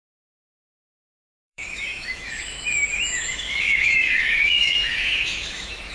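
Birds chirping, a busy run of short high calls that starts abruptly about one and a half seconds in and cuts off just as abruptly near the end.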